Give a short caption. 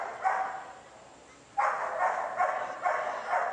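Shetland sheepdog barking repeatedly as it runs, about a dozen sharp barks in three quick runs, each echoing in a large indoor arena.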